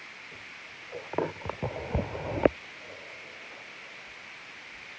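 A quick run of soft thumps and knocks starting about a second in and ending with one sharper knock, over a steady microphone hiss.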